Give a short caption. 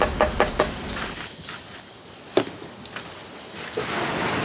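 Knife chopping food.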